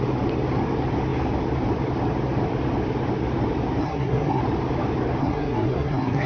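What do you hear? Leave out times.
Class 060-EA electric locomotive standing in the station.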